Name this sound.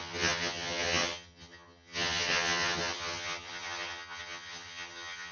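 paper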